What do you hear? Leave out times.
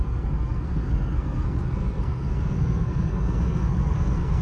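Engine, tyre and wind noise inside a Fiat 500's cabin as the car speeds up to highway speed.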